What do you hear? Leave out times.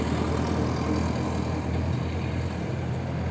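Steady low rumble of a motor vehicle's engine with outdoor road noise.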